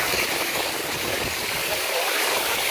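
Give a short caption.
Small sea waves lapping and washing over a shallow, stony shore: a steady watery wash that swells and eases with each wave.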